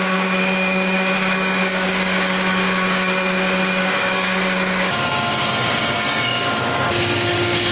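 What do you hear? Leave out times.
A hammer striking a nail held on a small wooden block: a series of irregular sharp blows.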